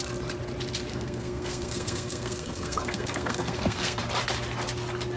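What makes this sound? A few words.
dog claws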